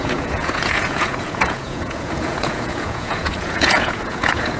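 Footsteps and rustling in dry leaves and long grass: scattered crackles and snaps, the loudest cluster about three and a half seconds in.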